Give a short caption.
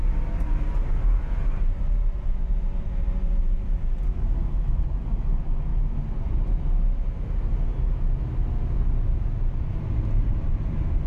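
A car engine at speed, heard from inside the cabin over wind and road noise.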